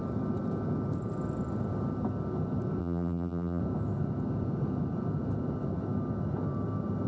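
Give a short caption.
Bombardier CRJ900's rear-mounted turbofan engines at takeoff power, heard from inside the cabin during the takeoff roll and lift-off. A loud, steady rush with a thin, steady whine over it.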